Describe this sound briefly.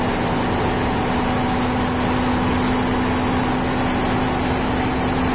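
MAN B&W auxiliary diesel generator engine running loud and steady while its speed is raised toward the overspeed trip.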